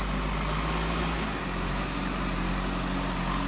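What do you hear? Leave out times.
Backhoe loader's diesel engine working hard, its revs rising and falling over and over as it pushes and lifts soil.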